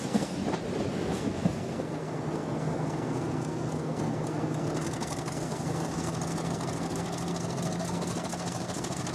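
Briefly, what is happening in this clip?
Class 50 diesel locomotives with English Electric 16-cylinder engines working hard under power, a loud, steady engine sound.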